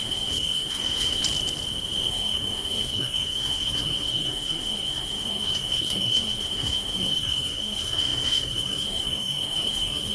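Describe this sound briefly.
Crickets trilling steadily in a continuous high-pitched chorus at night, with a few faint ticks.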